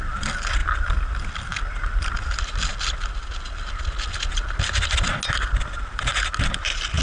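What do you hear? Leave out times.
Wind buffeting the microphone of a GoPro camera hanging below a kite, with a steady wavering whistle over the rumble.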